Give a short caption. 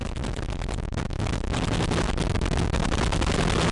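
Bell UH-1 Iroquois (Huey) helicopter running.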